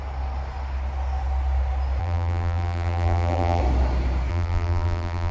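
Simulated engine sound from an RC model tank's sound unit: a steady low rumble, swelling in the middle.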